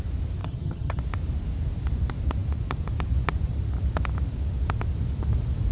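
Wood fire in a stone fire pit crackling, with irregular sharp pops and snaps over a steady low rumble.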